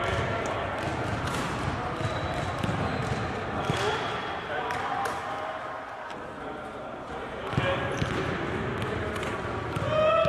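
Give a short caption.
Basketballs bouncing on a hardwood gym floor during a three-point shooting drill, a series of sharp knocks ringing in the reverberant hall, with indistinct voices under them.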